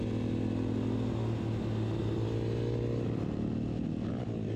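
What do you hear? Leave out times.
Dirt bike engines running over a steady low drone, with the revs rising and falling.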